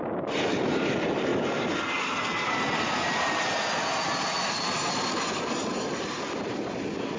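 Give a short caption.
Airbus A320 on final approach passing close.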